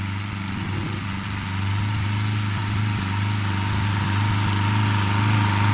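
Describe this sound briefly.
Fiat 72-93 tractor's diesel engine running with a steady drone.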